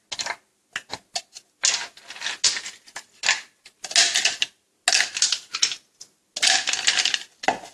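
Clear plastic blender cups handled and set down on a granite countertop: a string of short clicks and knocks, sparse at first, then in louder clusters from about one and a half seconds in.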